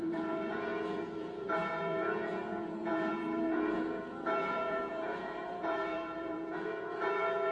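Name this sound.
church bell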